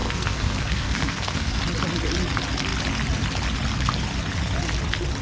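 Water splashing steadily from a fountain's jets into its pool, an even rushing hiss with a low rumble underneath.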